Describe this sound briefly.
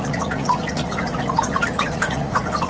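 Aquarium water dripping and splashing: many small, irregular drips and bubble pops over a steady low hum from the tank's filter.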